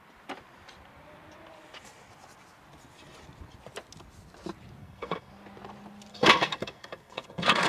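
Footsteps and light knocks on a boat's roof, then a cardboard box handled and set down close to the microphone, with loud scuffs and knocks in the last two seconds.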